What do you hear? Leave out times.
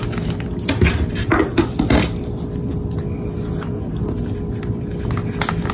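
Crinkling and rustling of a plastic bag of glutinous rice flour as it is handled, with scattered light taps.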